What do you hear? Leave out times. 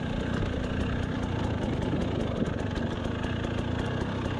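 FPV quadcopter's electric motors buzzing steadily.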